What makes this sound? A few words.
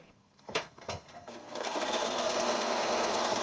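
sewing machine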